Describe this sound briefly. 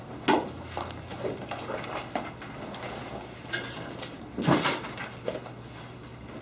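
Classroom room noise while students work quietly: a steady low hum with scattered small knocks, clicks and rustles.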